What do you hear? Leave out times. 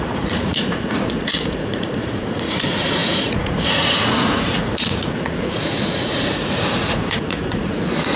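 Paper templates and masking tape handled and pressed onto leather scraps on a cutting mat.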